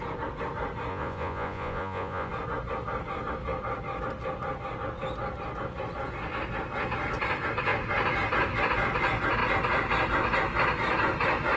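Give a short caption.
MTH model steam locomotive's onboard sound system (Union Pacific 2-8-2) playing a rapid, even steam chuffing as the train runs.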